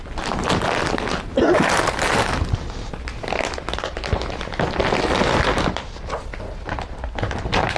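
Glossy paper catalogue pages rustling and crinkling as they are handled and turned, with a louder rustle about one and a half seconds in.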